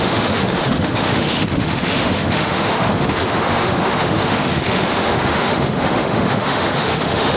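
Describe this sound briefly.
Steady wind rush over the microphone of a camera mounted on the front cowl of a moving Suzuki Address V125G scooter, with the scooter's running and road noise blended underneath. Faint engine notes rise and fall slowly now and then.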